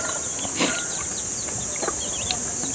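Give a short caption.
Farmyard ambience: chickens and small birds chirping over a steady high-pitched hiss, with a couple of brief soft knocks.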